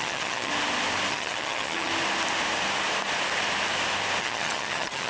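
A tall waterfall's falling water rushing steadily, an even, unbroken wash of noise.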